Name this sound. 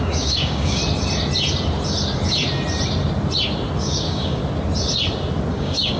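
songbird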